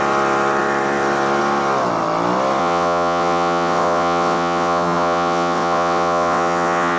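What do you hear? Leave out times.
Toyan FS-V800 miniature four-stroke nitro V8 model engine with twin carburettors running flat out.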